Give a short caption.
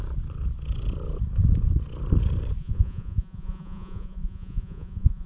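Orange-and-white cat purring close to the microphone while being stroked on the head and back.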